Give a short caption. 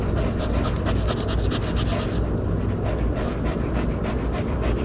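A dog panting in quick, steady breaths.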